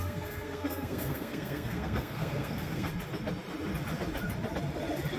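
Passenger carriages of a diesel-hauled commuter train running past at arm's length, with a loud, dense rumble of wheels on rail and scattered clatter and knocks. A low steady hum cuts off just after the start.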